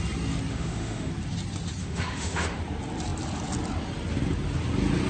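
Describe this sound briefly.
Plastic wrapping crinkling and packing foam rustling as a boxed CPU air cooler is worked out of its foam insert by hand.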